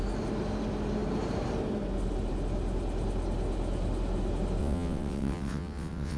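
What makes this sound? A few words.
truck engine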